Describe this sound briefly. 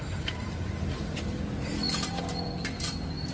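Scattered small clicks and taps as hands fit a black service-entrance cap over thick three-phase cables, over a steady low background rumble.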